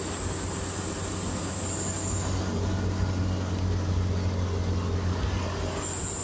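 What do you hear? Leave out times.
Steady low drone of a vehicle's engine and road noise, heard from inside the cab while driving.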